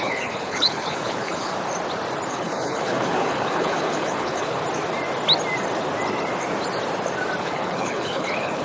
Wenderholm Regional Park, New Zealand - Dotterals
Waiwera, New Zealand, 6 September 2008